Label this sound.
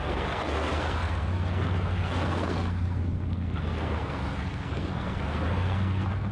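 lake waves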